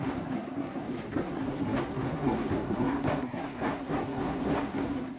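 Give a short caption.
Scrap front-loading washing machine, hot-wired to run, spinning an unbalanced load of clothes: a steady motor and drum hum with continuous rattling and knocking as the machine shakes and shifts across the floor.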